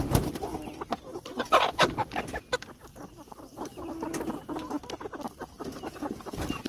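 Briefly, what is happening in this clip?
A flock of chickens clucking as they leave the coop, with many short clicks and scrabbles.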